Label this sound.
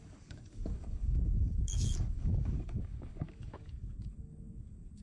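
handling noise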